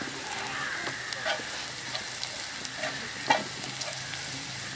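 Onions, green chillies and spice powders sizzling in hot oil on a large flat iron griddle, while a steel spatula stirs them, scraping and knocking on the griddle a few times, most sharply about three and a half seconds in.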